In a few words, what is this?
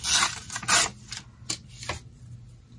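paper tearing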